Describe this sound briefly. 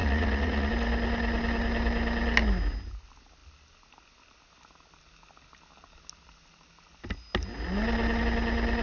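Electric motor of an underwater scooter (diver propulsion vehicle) running at a steady pitch with a low rush of water.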